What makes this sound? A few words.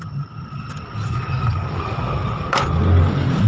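vehicle engine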